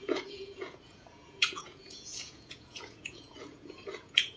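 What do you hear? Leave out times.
Close-up chewing of cooked sweet corn kernels bitten off the cob.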